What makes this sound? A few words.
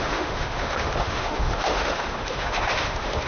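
aquarium water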